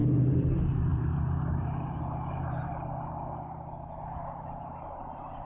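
A motor engine's steady hum, loudest at the start and fading gradually as it moves away.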